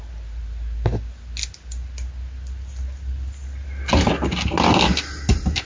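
Lego minifigure pieces being snapped together and handled on a tabletop: sharp plastic clicks about a second in and around four seconds in, with the loudest, a short clatter of clicks and rustling, near five seconds.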